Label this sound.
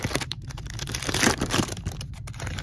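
card pack wrapper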